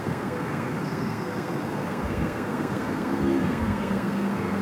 Soundscapes > Nature
Forest ambience 01
Stereo recording of forest with birds and cars in the background.